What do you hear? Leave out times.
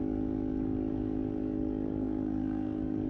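Moped engine running at a steady speed.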